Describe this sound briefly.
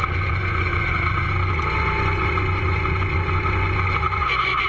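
A two-seater go-kart running at speed, heard close up from a camera mounted on the kart. Its motor gives a loud, steady drone with a constant high whine, and its pitch rises and falls again and again over a continuous low rumble.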